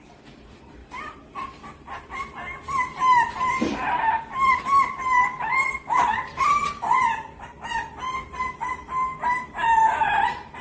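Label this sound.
puppy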